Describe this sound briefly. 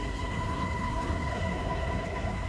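Helicopter in steady flight heard from inside the cabin: a constant engine and rotor drone with a steady high whine.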